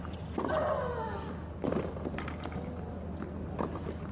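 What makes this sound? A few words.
tennis rally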